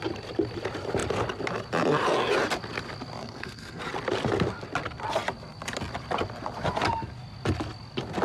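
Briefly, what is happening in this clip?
Cardboard packaging being handled: rustling, scraping and short knocks as the truck and its parts are slid out of the box and its inserts.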